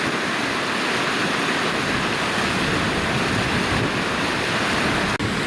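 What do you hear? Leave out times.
The River Irwell in flood, a steady rush of fast, swollen water, with some wind on the microphone. The sound shifts abruptly a few times as the shots change.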